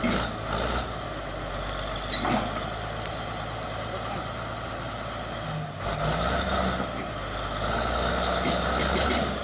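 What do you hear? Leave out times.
Large crawler bulldozer's diesel engine working hard and swelling and easing several times as the machine maneuvers, with scattered clanks and knocks from its steel tracks and undercarriage.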